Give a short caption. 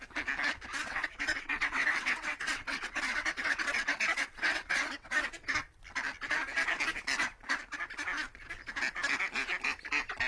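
Ducks quacking.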